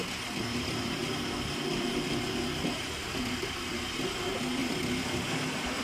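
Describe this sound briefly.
A motor vehicle's engine running steadily with road noise, heard from inside the moving vehicle.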